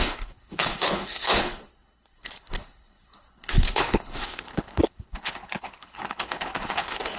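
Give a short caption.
Masking paper from a hand masker crinkling and rustling as it is handled, pressed and smoothed into a cabinet opening along its taped edge.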